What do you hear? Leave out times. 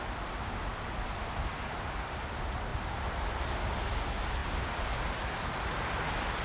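Steady wind rush on the microphone of a camera riding on a moving bicycle, mixed with road traffic on a wet street.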